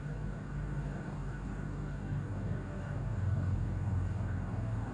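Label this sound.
background rumble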